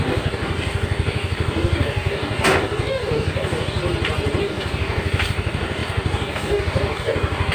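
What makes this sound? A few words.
motorcycle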